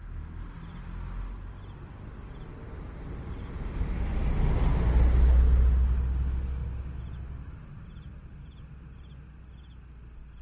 Insects, traffic sound, Binaural recordings, Sony PCM D100+ Soundman OKM II